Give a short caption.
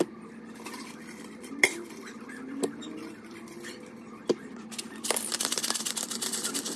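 Food-prep handling at a ceramic slow-cooker crock.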